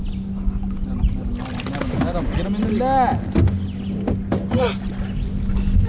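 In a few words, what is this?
voice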